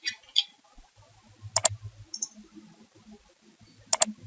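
Computer mouse double-clicks: two sharp paired clicks, about one and a half seconds in and again about four seconds in, over faint room tone.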